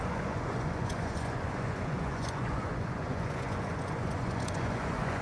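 Steady rush of ocean surf and wind, with a few faint light clicks from a fillet knife cutting through a fish on rock.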